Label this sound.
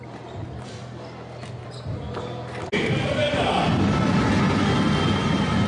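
basketball bounce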